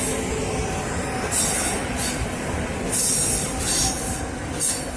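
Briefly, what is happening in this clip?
PESA Dart ED161 electric multiple unit passing at speed.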